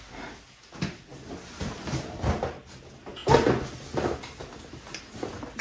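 Household handling sounds as a cardboard appliance box is fetched and lifted: a string of knocks, scrapes and rustles, the loudest about three and a half seconds in.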